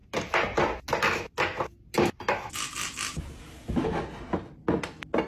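Kitchen utensils clacking and clattering as they are set down into wooden drawer organizer trays, a quick series of sharp knocks, with a short sliding hiss about two and a half seconds in.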